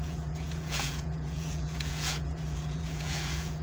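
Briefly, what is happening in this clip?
Steady low hum inside a stationary car, with cloth brushing against the phone's microphone and scattered short clicks and rustles as a seat belt is handled.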